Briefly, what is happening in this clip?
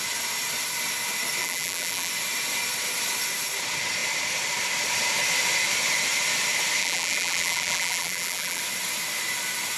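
Large sawmill band saw running and ripping a log lengthwise: a steady, loud mechanical noise with a high whine.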